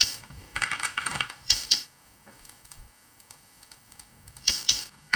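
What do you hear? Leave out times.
Computer keyboard keys being pressed in short, irregular clusters of sharp clicks.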